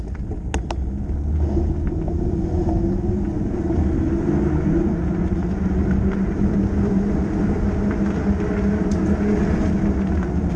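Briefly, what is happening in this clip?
Fat bike rolling along a paved lane, heard from a camera on the bike: a steady low rumble of tyre noise and wind on the microphone.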